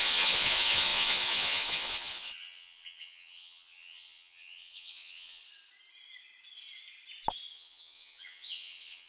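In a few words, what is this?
frying oil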